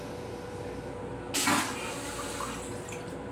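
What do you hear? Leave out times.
Commuter railcar toilet running its flush cycle after the button press.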